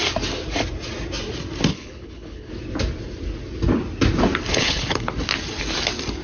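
Kitchen handling noises: scattered light rustles and clicks, with one sharp click about one and a half seconds in and a quick double click near the end.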